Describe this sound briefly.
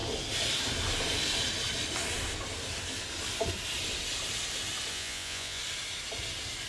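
Steam locomotive letting off steam.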